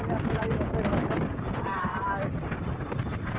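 Wind rushing over the microphone of a Suzuki scooter riding at about 55 km/h, with the scooter's engine and road noise underneath.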